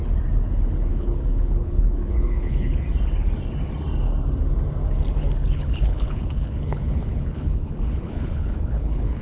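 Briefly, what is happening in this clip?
A steady high-pitched insect chorus, over a constant low rumble, with short chirps now and then and a few sharp clicks.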